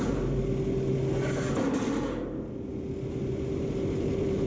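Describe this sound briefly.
Compact track loader's diesel engine running steadily with a constant hum.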